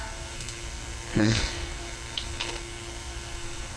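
A few faint computer mouse clicks, with a steady low hum underneath.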